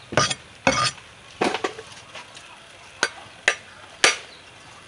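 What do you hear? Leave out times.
A cleaver striking a coconut over and over to crack it open, a dozen or so sharp uneven knocks.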